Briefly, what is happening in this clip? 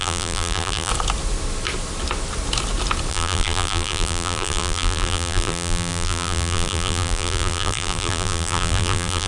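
Continuous typing on a RAMA WORKS M60-A 60% mechanical keyboard fitted with Aliaz Silent Tactile 60g switches: a steady, irregular run of key presses.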